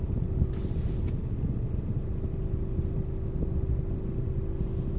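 Steady low rumble of a car in motion heard from inside the cabin, with a constant engine hum.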